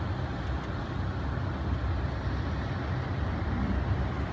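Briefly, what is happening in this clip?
Strong typhoon wind blowing steadily, a dense rushing noise weighted toward a deep low rumble.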